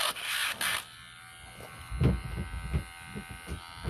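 Cordless Dremel rotary tool on low speed grinding a dog's nail: a loud rasping grind, broken twice, for about the first second, then the motor hums quietly off the nail. Soft low knocks come in from about two seconds in.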